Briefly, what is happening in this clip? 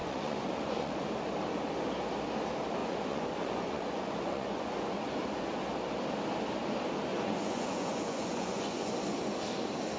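Berlin U-Bahn type F79 train running through a tunnel, heard from inside the car: a steady dense rumble of wheels on rail.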